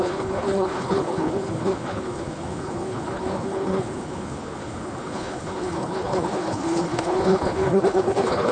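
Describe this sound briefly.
German wasps buzzing, a wavering wingbeat hum that swells and fades as individual wasps fly in and take off, with a few faint ticks.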